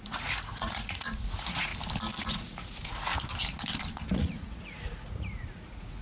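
Hands mixing shell-on clams and shrimp in a steel wok: shells clicking and clinking against the metal pan in quick irregular bursts, with a dull thump about four seconds in.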